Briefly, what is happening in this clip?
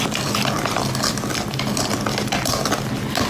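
A plastic baking-powder sachet crinkling as it is handled and emptied over a steel mixing bowl, in a run of short irregular crackles, with a wire whisk stirring flour into the chocolate batter.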